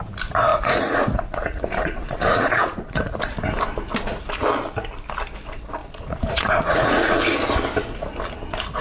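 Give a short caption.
Wet eating sounds of a person biting, sucking and chewing soft, sauce-soaked braised pork knuckle, coming in irregular bursts.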